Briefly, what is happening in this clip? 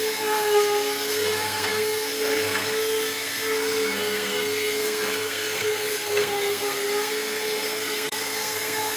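A few sharp knocks.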